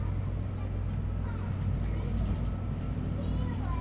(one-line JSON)
{"title": "北寮村保安宮, Huxi Township - In the square", "date": "2014-10-21 15:50:00", "description": "In the square, in front of the temple, Small fishing village\nZoom H2n MS+XY", "latitude": "23.60", "longitude": "119.67", "altitude": "8", "timezone": "Asia/Taipei"}